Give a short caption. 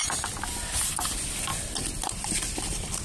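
Metal screwdriver prying and scraping at a chainsaw's recoil starter pulley and plastic starter cover, working loose a starter rope jammed between the metal and the plastic. Irregular clicks and scrapes.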